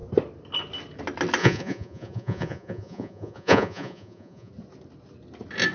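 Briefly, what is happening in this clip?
Irregular metal clanks and clacks from a socket on a long extension bar being fitted and worked on the bolts of a newly installed engine mount: a dozen or so separate sharp knocks, some in quick clusters.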